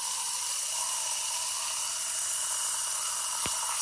aspirin tablet dissolves in water
the sound of an aspirin tablet dissolving in water
aspirin, water, dissolves, tablet